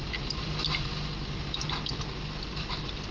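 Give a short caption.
Water dripping from a small plastic tub into a tank.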